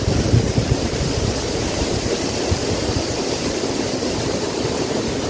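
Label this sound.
river cascade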